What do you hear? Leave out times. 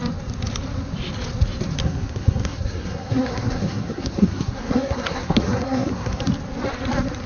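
Swarm of honey bees buzzing around an open hive, a steady droning hum.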